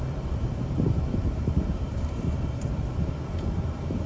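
Steady low road rumble of a car driving through a road tunnel, heard from inside the cabin.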